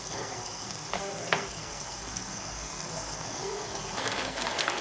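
Water with vegetables boiling in a non-stick pan while a fork stirs it, with one light tap of the fork on the pan about one and a half seconds in. A steady high hiss runs under it, and the bubbling crackle gets denser and a little louder near the end.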